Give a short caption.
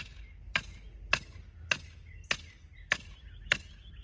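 Hammer striking a metal anchor spike, driving it into a drilled hole in the ground to anchor a solar panel ground-mount rack.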